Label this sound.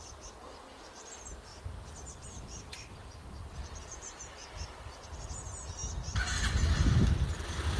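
nature ambience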